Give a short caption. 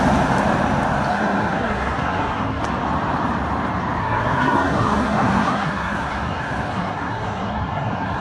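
Road traffic on a busy multi-lane street: cars passing by, the noise swelling and fading with each one.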